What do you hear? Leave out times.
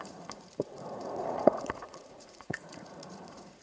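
Scuba diver's regulator breathing underwater.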